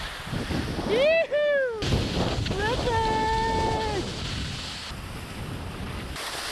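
Wind rushing over the helmet-mounted microphone and skis sliding on snow during a fast ski descent. Two loud wordless whoops from a skier cut through it: a short one that rises and falls about a second in, and a long held one a couple of seconds later.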